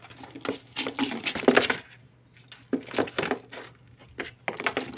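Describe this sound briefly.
Kitten playing with a small ball in a cardboard box.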